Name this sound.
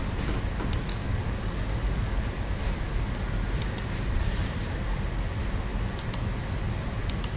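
computer mouse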